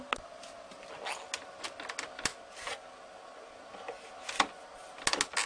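Scattered light clicks and knocks from handling the outboard parts and tiller, with a quick run of clicks near the end, over a faint steady hum.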